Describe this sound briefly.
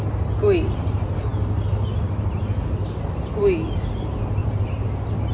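Insects chirring steadily in an even high band, over a low steady hum.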